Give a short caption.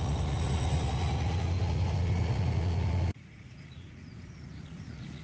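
KiwiRail DL-class diesel-electric locomotive passing close with a loud, steady low engine drone and a thin high whine, hauling passenger carriages.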